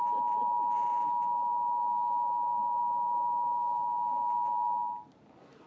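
Steady test tone of the kind played with a colour-bar "Please Stand By" test card, the standby signal for an interrupted broadcast. It holds at one pitch and cuts off suddenly a little over four and a half seconds in.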